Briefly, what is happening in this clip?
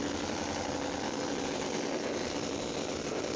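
CISON FG-VT9 9cc four-stroke V-twin model petrol engine running steadily, freshly started after heavy priming.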